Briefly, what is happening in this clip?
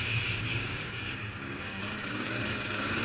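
ATV engines revving up and down, their pitch rising and falling again and again over a steady low drone.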